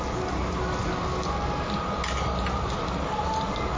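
Pork sizzling and crackling on a tabletop barbecue grill plate, a steady hiss with one sharp click a little over two seconds in.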